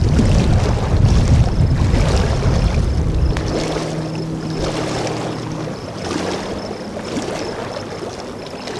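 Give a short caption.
Wind rumbling on the microphone over water.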